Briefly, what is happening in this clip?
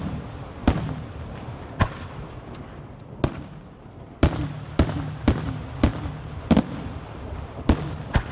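Aerial firework shells bursting in rapid succession.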